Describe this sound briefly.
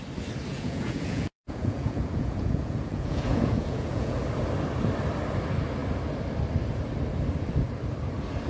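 Ocean surf breaking on the beach under heavy wind buffeting the microphone.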